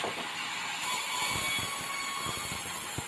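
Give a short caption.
Sawmill saw running and ripping lengthwise through bengkirai hardwood timber: a steady high whine and hiss.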